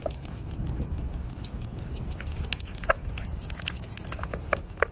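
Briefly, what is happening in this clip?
Sugar glider eating an egg-filled female silkworm moth, close up: a steady, irregular run of small chewing clicks and mouth smacks.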